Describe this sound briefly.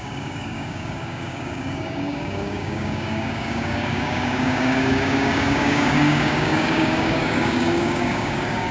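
Czech Railways class 750 diesel locomotive propelling its push-pull train away: coaches roll past over the rails while the locomotive's engine grows steadily louder.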